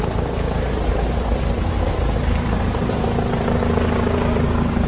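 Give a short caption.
A steady engine drone: a constant low rumble with a hum that holds its pitch.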